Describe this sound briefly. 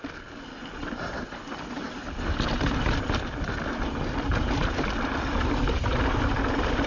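Mountain bike descending a dry, rocky trail, heard through a handlebar-mounted camera: the tyres crunch over dirt and sandstone, and the bike knocks and rattles often.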